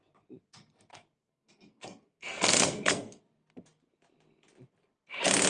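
A 10 mm spanner ratcheting on bolts: two bursts of rapid clicking about a second each, one a little past one and a half seconds in and one near the end. Small metallic taps come in between as the tool is fitted onto the bolt heads.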